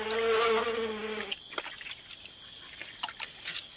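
A flying insect's steady buzz that stops suddenly about a second in. After it come scattered soft squelches and clicks from capybaras walking through mud at the water's edge.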